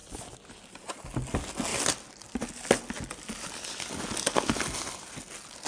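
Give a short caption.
Plastic shrink-wrap being torn and peeled off a cardboard box, crinkling irregularly, with a few sharp clicks and snaps along the way.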